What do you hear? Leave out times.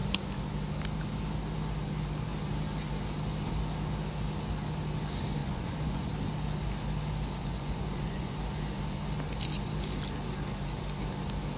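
Steady outdoor background hum and low rumble, with a constant mechanical drone underneath and a few faint, brief clicks.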